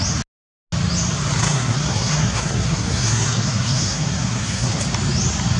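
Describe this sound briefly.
Forest ambience.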